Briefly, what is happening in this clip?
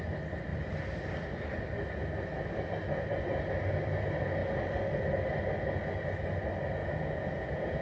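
CSX freight train cars rolling past: a steady rumble of wheels on rail, growing slightly louder, with a faint steady high ring.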